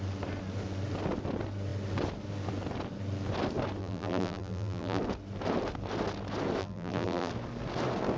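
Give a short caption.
Albatross speedboat's Coventry Climax engine with twin Weber carburettors running at speed, a steady drone under heavy wind on the microphone and the hull slapping and spraying through chop.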